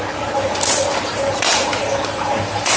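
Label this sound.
slime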